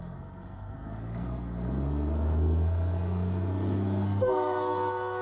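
Semi truck's diesel engine pulling and rising in pitch as the truck approaches. About four and a half seconds in, a loud air horn of several notes sounding together starts suddenly and is held.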